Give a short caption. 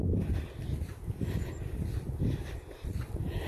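Heavy, wheezy breathing of a person walking on a dirt road.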